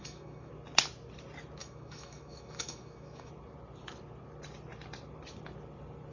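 Trading cards being handled and sorted: scattered light clicks and slides of card stock, with one sharper click about half a second in, over a faint steady hum.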